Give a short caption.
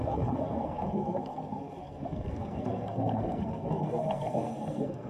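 Muffled underwater sound heard through a camera's waterproof housing: water sloshing and gurgling, with crackling bubbles.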